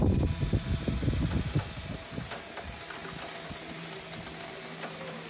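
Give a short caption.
Machinery of a tracked hedge-trimming aerial platform.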